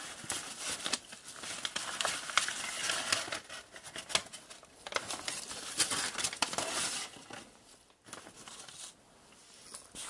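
Sheets of old letter paper rustling and crinkling as they are handled, with many small crackles. It dies down near the end.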